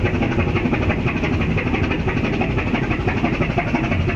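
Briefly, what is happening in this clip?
Ship's diesel engine running steadily during undocking, a constant drone with many steady tones.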